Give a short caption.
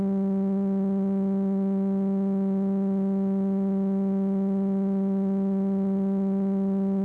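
Steady electrical hum in the audio line of a video playback with no signal: a low buzzy tone with a ladder of higher overtones that never changes. There is no programme sound, only the hum of the playback and capture chain.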